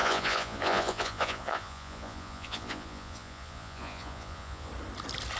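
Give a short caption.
Snails in their shells being stir-fried in a wok: a spatula knocking and scraping and the shells clattering against the pan, over steady sizzling.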